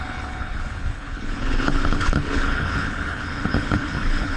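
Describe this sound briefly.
2013 Yamaha Super Tenere's 1200 cc parallel-twin engine running as the bike rides a dirt trail, heard through a helmet-mounted camera.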